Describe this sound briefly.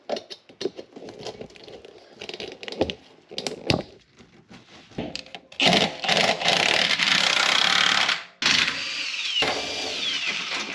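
Hand tools clicking and knocking against engine-bay fittings.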